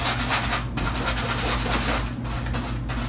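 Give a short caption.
Paintbrush scrubbing paint onto a canvas in short, irregular back-and-forth strokes.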